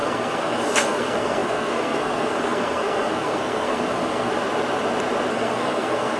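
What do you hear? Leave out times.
Steady hum and whir inside a stationary Isuzu Erga Hybrid city bus.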